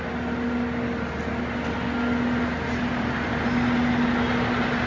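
Martin D-80 heavy-duty lathe running without a cut, its spindle and large chuck turning: a steady mechanical hum with a held tone.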